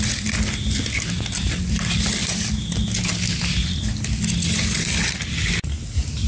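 Irregular crackling, snapping and rustling of dry leaf litter and twigs, from footsteps and hands working on the forest floor while picking wild mushrooms.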